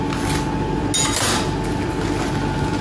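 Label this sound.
kitchen tongs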